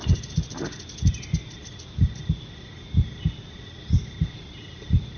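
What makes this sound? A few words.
heartbeat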